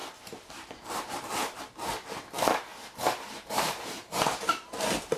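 A large kitchen knife sawing through a corrugated cardboard box, in rough back-and-forth strokes about two a second.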